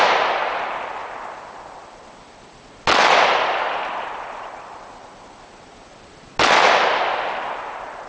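Three shots from a .38 Special revolver, about three and a half seconds apart, each sharp crack followed by a long echo that dies away over a couple of seconds.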